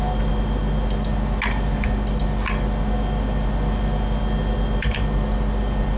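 Scattered clicks of a computer keyboard and mouse, a few at a time with pauses between, over a steady low hum.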